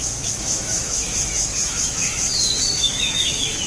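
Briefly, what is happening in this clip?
Outdoor ambience.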